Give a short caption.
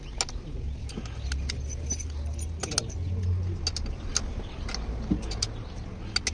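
Light, irregular metallic clinks and taps of hand tools and bolts being handled on a stripped-down diesel engine.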